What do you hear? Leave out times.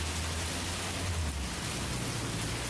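Torrential rain pouring steadily onto a paved street and leafy trees, a dense continuous hiss.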